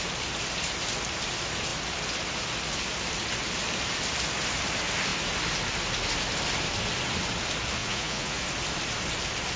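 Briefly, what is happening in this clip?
Heavy rain pouring down steadily, an even hiss that does not let up.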